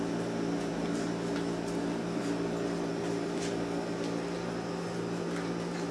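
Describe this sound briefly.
A steady low mechanical hum made of several fixed tones, with a few faint small clicks and taps now and then.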